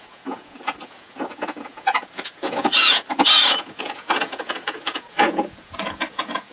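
Small metal clicks, taps and clinks of hand tools and steel ball-bearing bandsaw blade guides being bolted in place with a screwdriver and open-end wrench. Two short rasping sounds come about two and a half seconds in, and a sharper knock a couple of seconds later.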